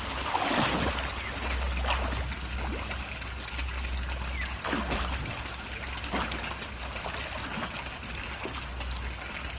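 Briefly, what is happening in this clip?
Swimming-pool water splashing and trickling around a swimmer paddling on her back, with a few louder sloshes among the steady splashing.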